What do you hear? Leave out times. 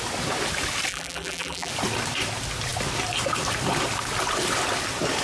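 Water sloshing and splashing around a water buffalo's muzzle as it feeds with its head down in a shallow muddy pond, with irregular small splashes and drips.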